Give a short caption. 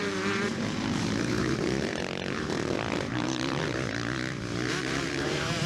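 Several motocross bike engines revving hard and easing off over and over as the bikes race past, their pitch rising and falling and overlapping.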